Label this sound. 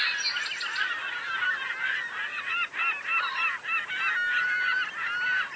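gull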